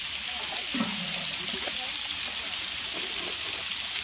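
Water spray from an overhead shower and a hose raining down onto an elephant and the wet ground: a steady hiss.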